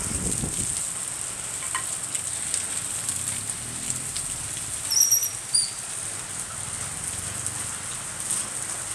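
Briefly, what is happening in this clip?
Heavy rain pouring onto a paved street, a steady hiss.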